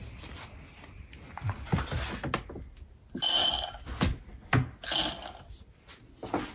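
Dry dog kibble scooped and poured into a bowl. The pieces clatter in a loud burst about three seconds in, with a few sharp clicks and a second, smaller pour about two seconds later. Rustling of the scoop in the food comes before.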